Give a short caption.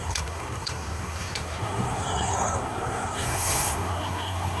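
Close-up eating sounds: grilled snake meat being chewed.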